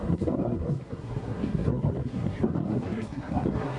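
Wind buffeting the microphone in a low, rumbling rush, with people talking in the background.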